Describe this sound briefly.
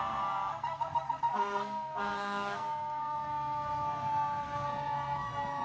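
Several fire trucks' sirens sounding at once: slow rising and falling wails overlap a fast yelp.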